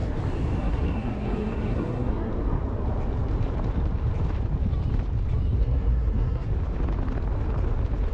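Steady low rumble of wind on a GoPro's microphone and passing city traffic while cycling.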